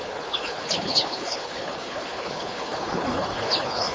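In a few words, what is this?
bird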